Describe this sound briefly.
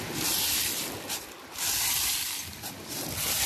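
Ocean waves washing onto the shore.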